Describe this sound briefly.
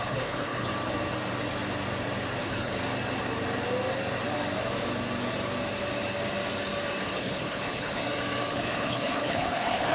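Ferrari turbo V6 engine of a 2014 Sauber Formula One car running at a steady pit-lane speed.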